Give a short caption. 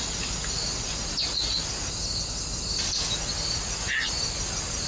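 A cricket chirping in a quick, even pulse, faint over a steady hiss. A handful of short, sharp clicks or taps stand out.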